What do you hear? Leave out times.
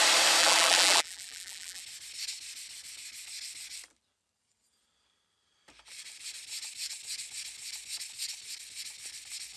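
Bench-clamped angle grinder running with a fine-grit (400) sanding disc on a soft pad, an axe edge held against it for sharpening.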